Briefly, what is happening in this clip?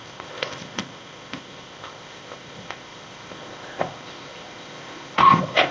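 Scattered clicks, knocks and rustling from someone moving about a workshop with a handheld camera.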